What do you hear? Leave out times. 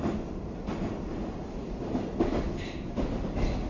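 Inside a moving 81-760 'Oka' metro train, heard from the car as it pulls away and gathers speed.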